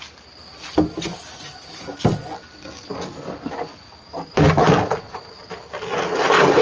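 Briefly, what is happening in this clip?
Hollow knocks and scrapes of large cut-open plastic barrels being tipped, dragged and set down on the ground. There are several separate thumps.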